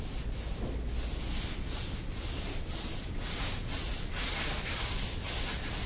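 Repeated back-and-forth rubbing strokes over a surface, about two a second, fairly faint.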